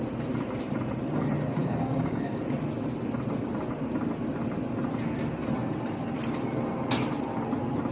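Steady low din of a casino gaming floor with slot machines running, with faint game tones from the machine and a brief sharp hiss-like click about six and a half seconds in.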